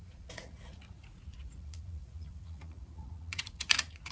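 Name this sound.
model train car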